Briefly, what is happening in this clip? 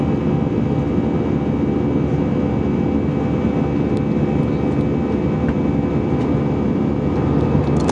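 Cabin noise of an Airbus A319-111 in the climb, heard from a seat over the wing: its CFM56-5B5 turbofan engines give a loud, steady rumble with constant humming tones.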